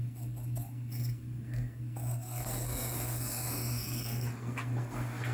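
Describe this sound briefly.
Pencil scratching on sketchbook paper in a few strokes, over a steady low hum that pulses evenly throughout.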